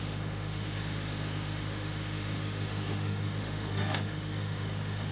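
Diesel engine of a John Deere 325G compact track loader running steadily under load while its forks lift pine logs off a trailer, with a brief scraping noise about four seconds in.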